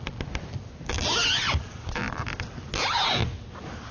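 Red release liner being peeled off the 3M adhesive tape of an acrylic vent visor: two short peels, each about half a second, a second and a half to two seconds apart, with a few small clicks between.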